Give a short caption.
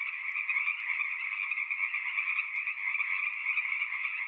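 Tree frogs calling in a dense, unbroken high-pitched chorus that holds steady throughout.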